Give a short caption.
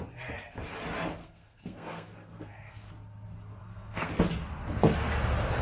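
Cardboard packing rustling and scraping as a boxed poly garden dump cart is unpacked, with a low rumble and several knocks as the plastic tub is lifted out of the box.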